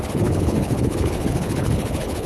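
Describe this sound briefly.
Aerosol spray can hissing steadily as oil is sprayed onto trout fillets on a wire grill rack, with wind rumbling on the microphone.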